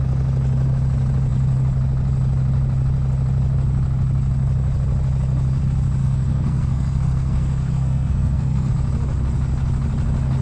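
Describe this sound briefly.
Small boat's engine running steadily with a constant low hum.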